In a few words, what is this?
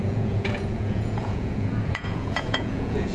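serving tongs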